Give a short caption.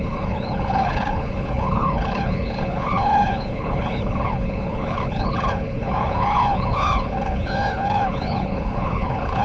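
A large flock of waterbirds calling without pause, with many short calls overlapping one another.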